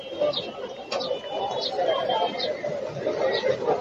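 Indistinct background voices, with short high bird chirps repeating about once a second.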